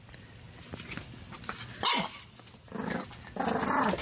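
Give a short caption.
English bulldog puppy barking.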